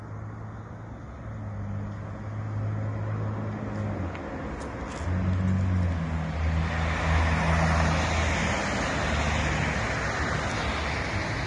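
Jet airliner on approach coming toward the listener: a low engine hum under rushing jet noise that grows clearly louder from about halfway through.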